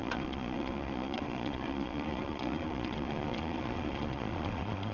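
Wind rushing over an action camera's microphone while riding at speed in a group of road cyclists, with road noise beneath. A low steady hum joins about three seconds in.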